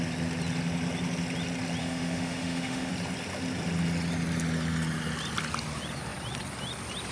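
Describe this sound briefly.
A distant small engine running.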